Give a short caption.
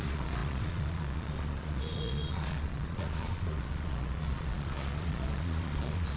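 Steady traffic noise from motorbikes and cars passing on a busy city road.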